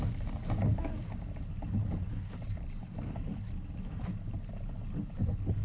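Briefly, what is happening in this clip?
Wind buffeting the microphone and water slapping against a small inflatable boat, with scattered knocks and bumps throughout.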